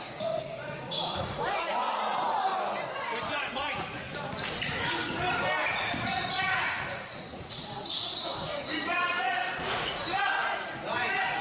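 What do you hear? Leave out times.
A basketball dribbled on a hardwood gym court, its bounces ringing in the hall, amid the indistinct voices of players and spectators.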